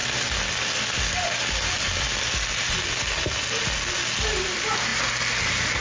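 Chuck roast pieces searing in hot olive oil in a cast-iron skillet: a steady sizzle.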